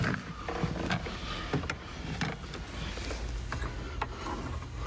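Handling noise as someone moves around inside the car: scattered sharp clicks and knocks over rustling, with a low steady hum coming in about three and a half seconds in.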